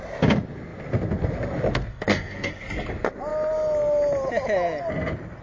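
Skateboard wheels rolling on concrete, with several sharp clacks of the board. About three and a half seconds in, a loud, long held shout begins, its pitch falling away before it stops near the five-second mark.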